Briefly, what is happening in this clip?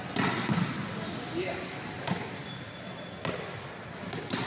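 Volleyballs being hit and bouncing on a gym floor, sharp smacks at irregular intervals with each one echoing around the large hall. Voices can be heard in the background.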